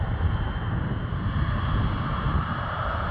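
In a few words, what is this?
jet airliner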